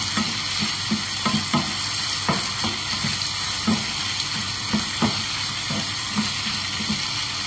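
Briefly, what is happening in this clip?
Chicken, green capsicum and carrot sizzling steadily in a non-stick frying pan while a wooden spatula stirs and scrapes through them.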